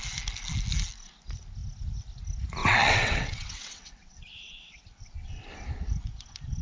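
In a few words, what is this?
wind noise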